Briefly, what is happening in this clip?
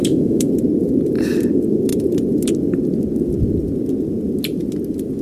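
Close-miked wet kissing and mouth sounds: scattered soft clicks.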